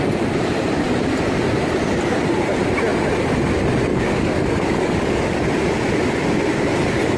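Steady, even rush of ocean surf breaking on a sandy beach.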